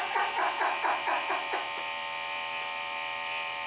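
Electric hair clippers buzz steadily while a man laughs in a quick run of short bursts, about five a second, for the first two seconds; after that the clipper's buzz carries on alone.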